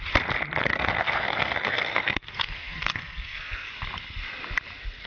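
Ice water sloshing and splashing as people wade through a tub packed with ice cubes, heard from a camera at the water's surface. The churning is loudest at first and eases suddenly about two seconds in.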